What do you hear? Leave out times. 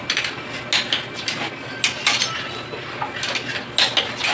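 Ratchet wrench clicking and sockets clinking on the cylinder head bolts of a Mitsubishi 4D34 diesel engine: irregular sharp metallic clicks, some in quick runs, as the head bolts are run down.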